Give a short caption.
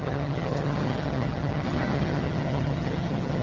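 Firefighting helicopter with a slung water bucket flying overhead, its rotor and engine running continuously, mixed with the voices of a crowd.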